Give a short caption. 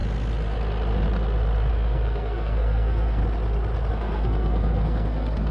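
John Deere 5820 tractor's diesel engine running steadily with a Strautmann manure spreader in tow.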